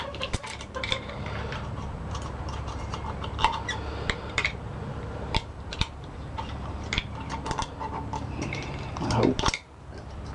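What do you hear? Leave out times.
Small screwdriver clicking and scraping on the metal star-shaped retaining clip inside a hydroboost brake booster's input bore as the clip is bent and pried out: irregular light metallic clicks, over a steady low hum.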